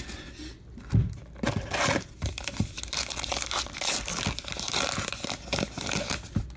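Foil baseball-card pack wrapper being torn open and crinkled by hand, in a quick run of short rustling tears. A single sharp knock about a second in is the loudest sound.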